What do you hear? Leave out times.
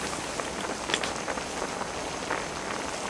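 Pork and kimchi stew boiling in a cast-iron cauldron lid: a steady bubbling hiss with occasional sharp pops.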